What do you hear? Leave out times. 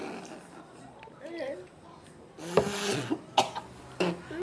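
A woman's disgusted groaning and gagging as she swallows raw egg.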